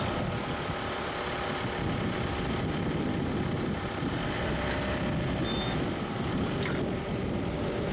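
Forklift engine running steadily as the forklift drives slowly forward.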